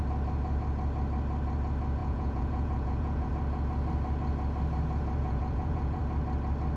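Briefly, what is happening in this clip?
Cummins ISC diesel engine of a 2001 New Flyer D30LF transit bus heard from inside the cabin, running steadily at low revs.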